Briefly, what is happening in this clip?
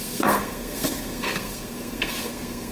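Scattered light knocks and taps of Play-Doh, plastic tubs and hand tools being handled on a tabletop, about a dozen at irregular intervals, over a faint steady hum.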